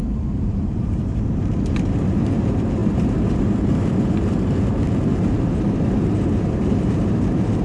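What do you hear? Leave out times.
Airbus A321 cabin noise on the ground.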